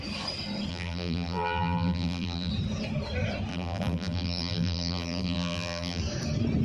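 Birds chirping over the low, steady hum and rumble of a distant approaching WAG-9HC electric locomotive and its freight train, the rumble slowly growing louder toward the end.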